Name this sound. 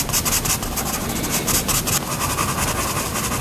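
pencil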